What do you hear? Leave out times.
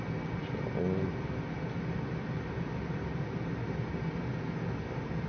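Steady hum and whir of a running Dell PowerEdge R710 server's cooling fans.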